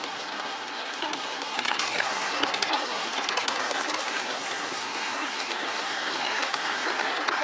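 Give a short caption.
Garden-railway model train running fast, heard from on its roof.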